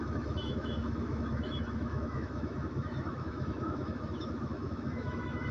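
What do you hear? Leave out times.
Indian Railways goods train running on the rails with a steady rumble.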